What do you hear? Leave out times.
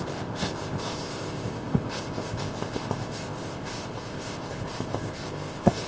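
Hand scrubbing a dirty shelf surface clean: a steady rubbing, broken by a few small knocks and clicks.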